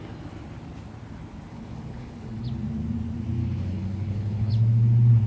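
Low engine drone that starts about two seconds in, grows steadily louder, and drops away sharply near the end.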